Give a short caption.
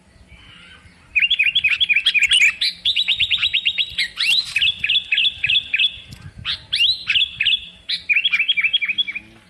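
Sooty-headed bulbul (kutilang) singing in rapid, chattering runs of quick repeated notes.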